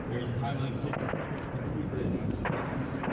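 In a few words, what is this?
gunshot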